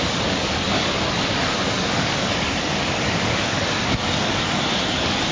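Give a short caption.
Muddy, flood-swollen waterfall pouring over a rocky cliff: a loud, steady rush of falling water.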